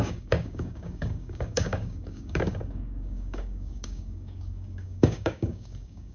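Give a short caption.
Lidded plastic tubs being set down and shuffled into a cardboard shipping box: irregular knocks and clunks of plastic against cardboard and against each other, over a low steady hum.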